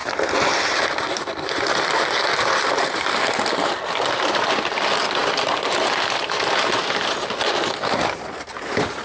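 Crumpled brown kraft packing paper rustling and crackling as hands dig through it in a cardboard box, with a clear plastic bag crinkling as the wrapped part is pulled out.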